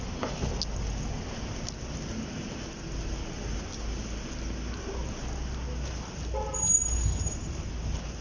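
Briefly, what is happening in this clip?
Car running at low speed, heard from inside the cabin: a steady low engine and road rumble that swells a few times.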